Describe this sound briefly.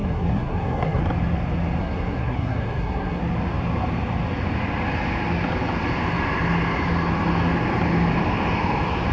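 Cessna Citation X business jet's twin Rolls-Royce AE3007 turbofans running at low power as the jet turns and lines up on the runway, a steady rushing hum.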